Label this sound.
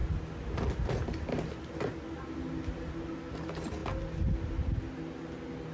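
fan parts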